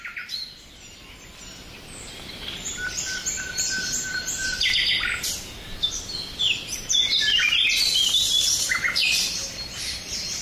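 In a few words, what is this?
bird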